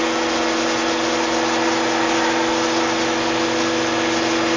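Electric wine transfer pump running with a steady hum, pumping wine through a Y and solenoid valves into barrels being filled.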